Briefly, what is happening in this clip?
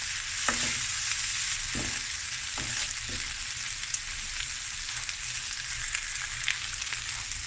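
Rice and sausage sizzling as they stir-fry in a wok, with a wooden spoon scraping and knocking against the pan as it tosses the rice. A steady frying hiss with frequent short clicks from the spoon.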